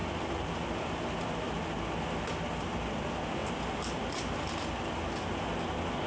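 Steady background hum and hiss, with a few short sharp clicks: one near the middle and a quick cluster about three and a half to four and a half seconds in, from an Eastsheen 5x5 puzzle cube being handled, set down and its plastic layers turned as a speed solve begins.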